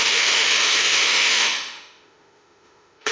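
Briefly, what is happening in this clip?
Food processor motor running, grinding raw cashews and nutritional yeast into a dry vegan parmesan crumb.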